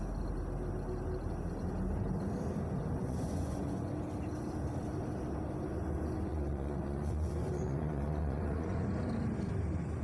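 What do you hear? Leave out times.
Engine and road noise of an intercity coach heard from inside the passenger cabin, the engine note slowly rising several times as it pulls through the gears.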